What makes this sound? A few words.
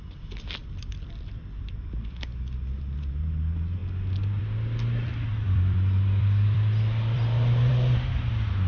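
vehicle engine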